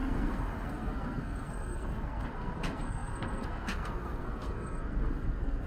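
A car drives past close by and moves off down the street, over a steady low rumble of city traffic. A few short sharp clicks come about three and four seconds in.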